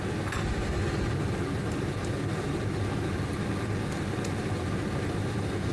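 Pot of sopas boiling on the stove, a steady low rumble, with a sharp clink about half a second in and a few faint clinks later, as a metal ladle stirs the pot.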